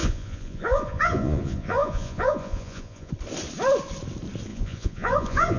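Mountain cur dogs barking treed, short sharp barks coming in quick runs: the sign that they are holding a raccoon up a tree.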